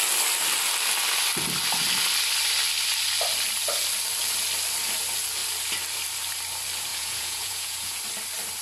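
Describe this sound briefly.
Sliced onions sizzling in hot oil in a large aluminium pot, the sizzle starting at once as they drop in and slowly quieting. They are stirred with a metal ladle, which knocks lightly against the pot a few times.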